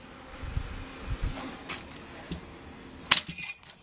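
Handling of a plastic 120 mm case fan against a PC case: a few soft low bumps, then sharp plastic clicks, the loudest a little past three seconds in. A faint steady hum from the running computer sits underneath.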